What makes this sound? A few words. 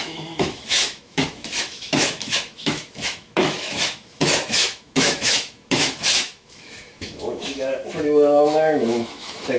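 trowel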